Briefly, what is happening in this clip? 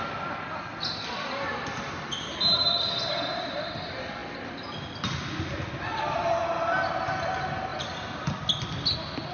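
Volleyball play in a large echoing gym: many players and spectators shouting and calling at once, loudest in two stretches mid-way, with the thuds of the ball being hit and a few short high-pitched squeaks.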